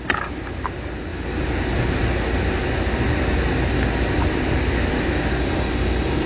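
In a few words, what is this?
valve parts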